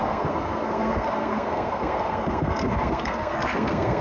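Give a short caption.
Wind buffeting the microphone and tyre rumble while an e-bike rides over cracked asphalt, with small knocks from the bumps and a faint steady hum underneath.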